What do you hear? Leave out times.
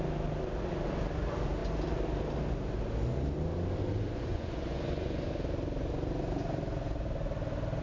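City street traffic at a busy junction: a steady rumble of car and bus engines idling and moving through.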